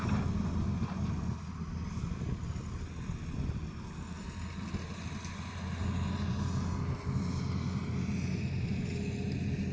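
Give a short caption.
Tata Hitachi Zaxis tracked excavator's diesel engine running steadily as the machine works.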